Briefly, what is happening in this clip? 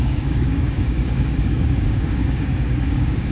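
Volkswagen Passat R36's climate-control blower running at maximum fan speed on recirculation, a steady rush of air over the low hum of the idling engine.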